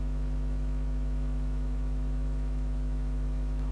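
Low, steady electrical mains hum. A faint tap or two near the end.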